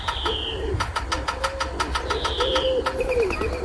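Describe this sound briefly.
Garden birds calling.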